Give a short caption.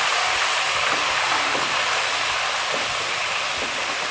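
Ginger-garlic paste frying in hot oil with whole spices in a kadai, sizzling hard as it is stirred with a wooden spatula.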